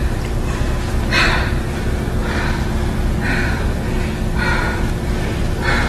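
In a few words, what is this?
breathing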